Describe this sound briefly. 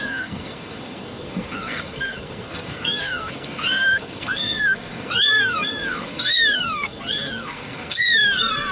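Kittens meowing over and over in short, high-pitched mews that each rise and fall.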